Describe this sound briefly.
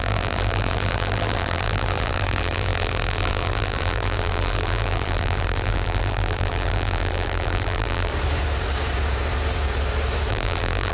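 Kawasaki ZZR1200's inline-four engine idling steadily.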